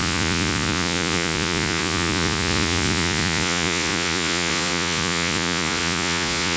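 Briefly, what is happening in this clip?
PET bottle washing and recycling line running: a steady machinery hum with several droning tones under a broad, even hiss.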